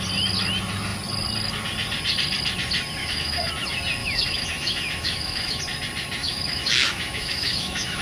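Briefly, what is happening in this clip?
Insect chorus: a steady high whine and a high note pulsing evenly, with many short bird chirps and chattering calls over it.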